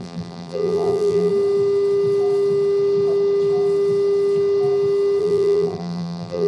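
Electrosurgical (electrocautery) generator's activation tone: a steady beep that sounds for about five seconds while the electrosurgical pencil is cutting, stops, then starts again near the end.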